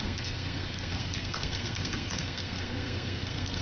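A few faint computer keyboard keystrokes, irregularly spaced, mostly in the first half, over quiet room tone.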